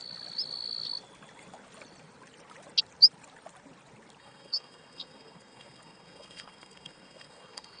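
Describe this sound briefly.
Countryside ambience of short, sharp, high bird chips heard singly and in small runs, with a few high buzzy trills of insects.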